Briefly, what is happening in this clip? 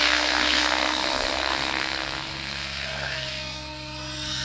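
Radio-controlled helicopter in flight: a steady rotor and drive whine with a sweeping, phasing swish as it moves about.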